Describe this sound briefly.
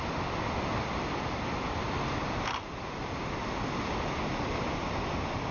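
Loud, steady roar of a large waterfall, a heavy volume of water crashing down into the gorge.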